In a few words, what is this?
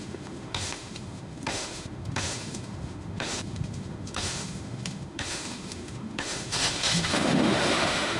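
axe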